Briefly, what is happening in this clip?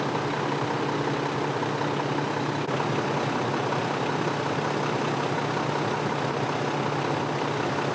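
Heavy truck's diesel engine idling steadily with a constant low hum.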